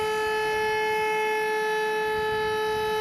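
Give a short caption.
Fire siren sounding for a memorial minute.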